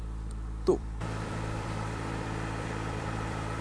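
A steady low mechanical hum, even in level throughout, with one short spoken syllable about a second in.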